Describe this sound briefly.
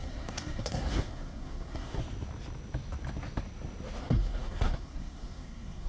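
Large cardboard toy box being handled and turned around on a table: scattered taps and scrapes.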